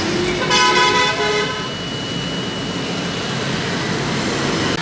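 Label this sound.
vehicle horn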